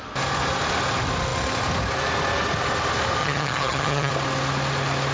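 Excavator's diesel engine running steadily on a street repair site, its low pitch stepping up a little about halfway through.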